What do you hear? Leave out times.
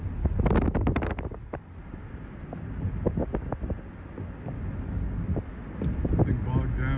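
Steady low rumble of a 2013 Kia Soul with the 1.6 L GDI engine being driven at speed, heard from inside the cabin: engine, tyre and wind noise together.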